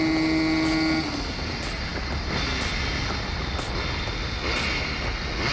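Simson moped's tuned 85 cc two-stroke single with an expansion-chamber exhaust, held at high revs as a steady high-pitched drone. About a second and a half in the throttle is shut and the drone cuts off, leaving a rushing noise with the engine falling away faintly.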